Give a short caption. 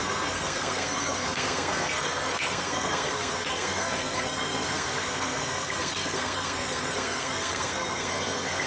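Steady running hum and hiss of a petrol generator.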